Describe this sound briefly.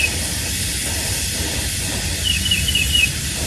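Brazing torch flame hissing steadily as it heats a copper refrigerant-line joint to sweat the brazed fitting loose from the evaporator coil.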